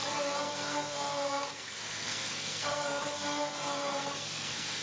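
CNC vertical mill's end mill cutting a stainless steel putter head: a pitched cutting whine comes in two passes of about a second and a half each, over a steady high hiss.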